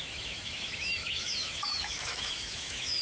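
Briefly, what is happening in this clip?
Small birds chirping continuously.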